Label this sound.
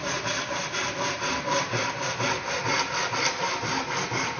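hand saw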